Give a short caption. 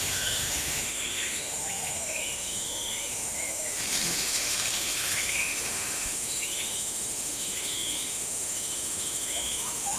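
Forest ambience: a steady high insect drone under many short bird chirps and calls.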